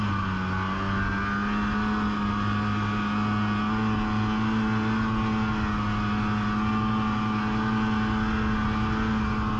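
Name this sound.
snowmobile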